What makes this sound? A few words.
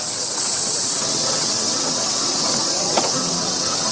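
insects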